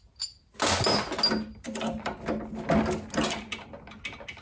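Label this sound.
drill press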